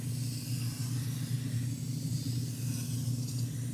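Pencil drawing one long continuous line on paper: a faint, steady scratching hiss over a low electrical hum.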